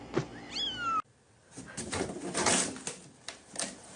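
A kitten gives one short meow that falls in pitch, just after a single click, about a second in. Then a run of irregular clattering and rustling knocks follows.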